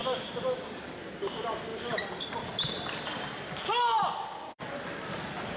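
Table tennis ball clicking sharply off bats and the table in a rally, with busy hall noise of other players and voices. A short loud squeal, like a shoe squeaking on the gym floor, stands out about three and a half seconds in.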